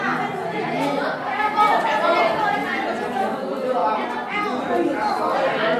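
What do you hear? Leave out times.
Many students talking at once in a classroom, a steady, indistinct chatter of overlapping voices.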